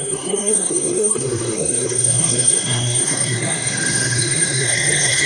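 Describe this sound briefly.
Large engine lathe turning a big steel cylinder: a steady low machine hum with high-pitched whining tones above it as the tool cuts the metal.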